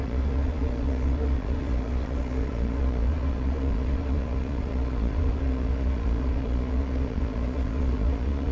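Commercial freezer's refrigeration system running with a steady low hum from the compressor and fans, with a slight regular throb. The compressor is running on a 3-in-1 hard-start kit and the unit is cooling down.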